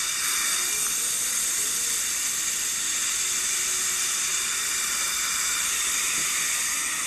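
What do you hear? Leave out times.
Steady hiss of a dental chair's suction running without a break while braces are bonded to the teeth.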